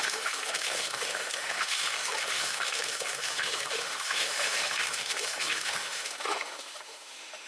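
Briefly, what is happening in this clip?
Water running from an outdoor tap and splashing into a basin of fiddlehead fern greens as they are washed by hand.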